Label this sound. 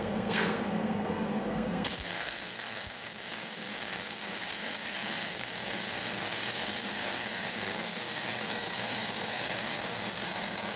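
welder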